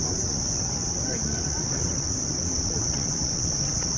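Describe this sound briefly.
A steady, unbroken high-pitched insect chorus, over a low background rumble.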